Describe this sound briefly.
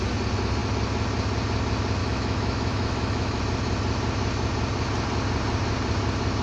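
Cabin noise aboard a moving Alexander ALX400 double-decker bus: a steady engine and road drone.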